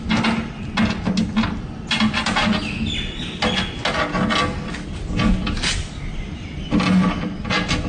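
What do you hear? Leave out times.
Irregular metallic clicks, taps and clatter of a bolt and hand tool against a steel pannier box as it is bolted to a motorcycle's mounting bracket.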